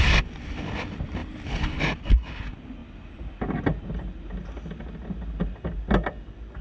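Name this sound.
race car engine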